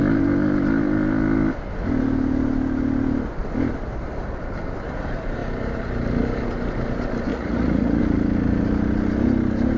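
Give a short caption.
Hero XPulse 200's single-cylinder engine running while riding. Its note rises and falls, dipping several times with throttle and gear changes.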